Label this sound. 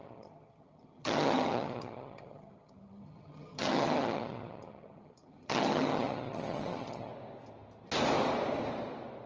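pistol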